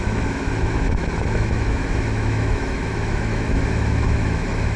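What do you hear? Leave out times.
A triple-diesel jet boat running steadily under way, its engines a low, even drone under the rush of water and wind.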